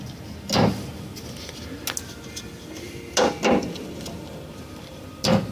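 Short, sharp clicks and knocks, about six in all, as push-on spade connectors are worked off the terminals of an old golf-cart key switch.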